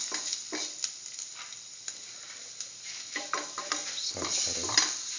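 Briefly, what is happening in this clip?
A spatula scraping and tapping against a stainless steel pan as pieces of ginger are stirred in hot oil, over a light sizzle.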